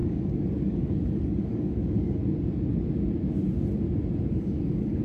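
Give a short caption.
Steady low rumble of a jet airliner taxiing, heard from inside the passenger cabin, with a few light clicks.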